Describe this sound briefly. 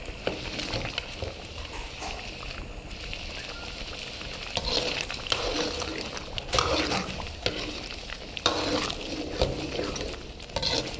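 A spoon stirring thick paneer gravy in a metal kadai, scraping the pan in irregular strokes over a steady sizzle of the gravy cooking.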